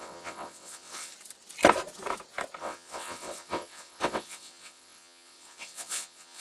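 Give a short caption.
Small wooden pieces handled on a wooden workbench: irregular clicks, taps and light rustling.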